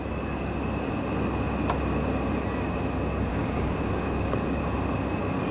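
Large mobile crane's diesel engine running steadily while lifting a heavy load, with a steady high whine over the rumble. Two faint sharp clicks, about one and a half seconds in and near the end.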